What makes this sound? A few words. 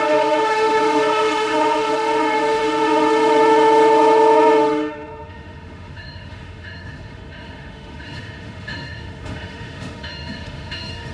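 freight train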